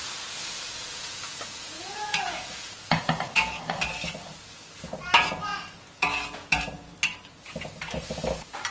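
Bean sprouts and dried tofu sizzling in a hot wok, the hiss fading over the first few seconds. Then a metal wok spatula scrapes and knocks against the wok repeatedly as the stir-fry is scooped out.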